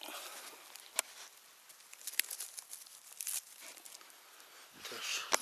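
Footsteps through forest undergrowth: a soft rustle of litter and plants, with a few sharp snaps of twigs underfoot and the loudest snap near the end.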